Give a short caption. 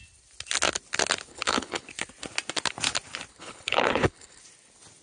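Rustling and crackling handling noise.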